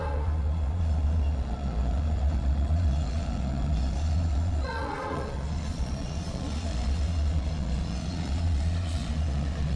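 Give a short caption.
Norfolk Southern SD40E helper locomotives passing, their diesel engines running with a deep steady drone.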